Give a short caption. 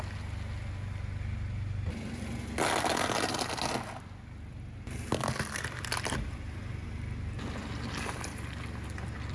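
A car tyre rolling over and crushing objects.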